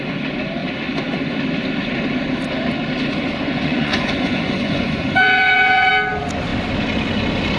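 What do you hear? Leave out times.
Double-headed freight train hauled by two Electroputere 060-DA (LDE2100) diesel-electric locomotives with Sulzer engines.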